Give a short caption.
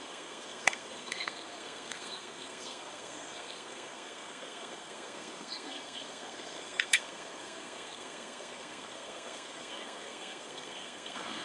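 Shallow river running over rocks, a steady rush of water that shifts in level a couple of times. A few sharp clicks stand out over it.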